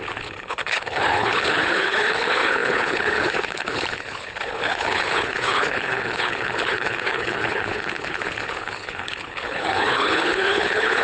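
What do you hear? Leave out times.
A 1/16-scale RC car driving, heard from on board: its motor and drivetrain whine rises and falls in pitch with speed, over a dense rattle of tyres and chassis on grass and pavement.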